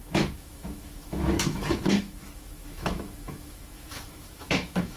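Plastic Lego bricks and built sections knocking and clicking together as the sections are pressed onto each other, with a few sharp clicks: one just after the start, two around two seconds in, and two near the end, with handling rustle between.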